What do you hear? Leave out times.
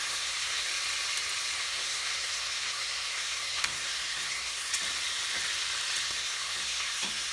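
Eggs frying in hot oil in an aluminium pan, a steady sizzle with a few sharp taps.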